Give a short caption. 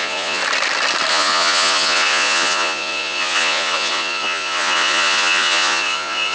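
Pole-mounted electric olive harvester.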